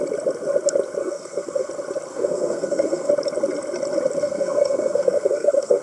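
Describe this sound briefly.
Scuba diver breathing through a regulator underwater: three long exhales, each a rush of bubbling regulator exhaust, with two shorter hissing inhales between them.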